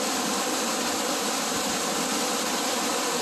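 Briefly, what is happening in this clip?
Waterfall pouring down a rock face and splashing onto the rocks below, a steady rushing of water that does not change.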